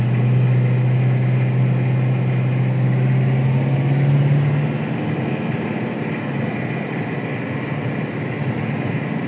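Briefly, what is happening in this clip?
A car driving through city traffic, heard from inside the cabin: steady engine and road noise.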